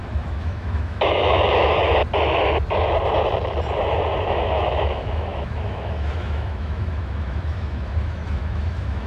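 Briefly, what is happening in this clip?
Loaded freight train of covered hopper cars rolling past with a steady low rumble.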